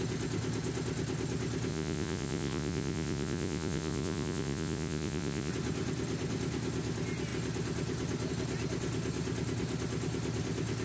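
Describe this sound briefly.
Boat engine running steadily with a fast, even chugging.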